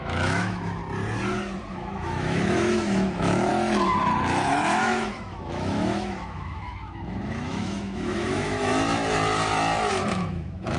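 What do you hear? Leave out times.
Car engines revving up and falling back again and again, with tyres squealing and skidding as cars slide and spin at a street takeover.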